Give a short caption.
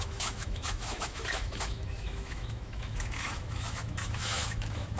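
Irregular rustling and scraping, many short scrapes and clicks in quick succession, over a steady low hum.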